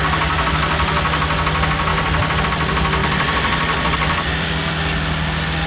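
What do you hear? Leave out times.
Komatsu mini excavator's diesel engine running steadily while the bucket works soil and rock.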